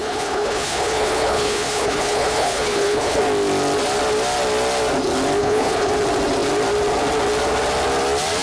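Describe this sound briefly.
Racing engine held at high revs.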